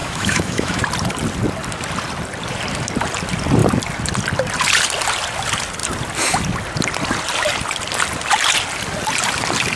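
Choppy water sloshing and lapping close to the microphone around someone wading chest-deep, with short splashes now and then.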